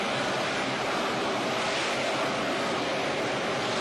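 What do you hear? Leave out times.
AV-8 Harrier's Pegasus turbofan jet engine running with a steady, loud roar as the jump jet hovers low.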